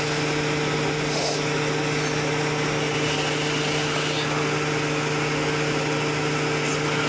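Steady low electrical hum with a constant hiss underneath, with a brief soft rustle about one and a half seconds in.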